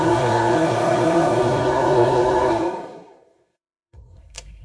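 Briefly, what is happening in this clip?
Hydraulic press's pump motor running with a steady, unchanging hum made of several tones while the ram slowly crushes a pair of plastic sunglasses.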